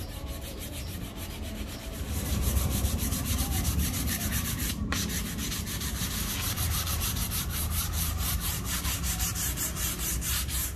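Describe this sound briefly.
Angle grinder fitted with a foam polishing pad buffing a rosewood axe handle, its motor note wavering as the pad is worked along the wood.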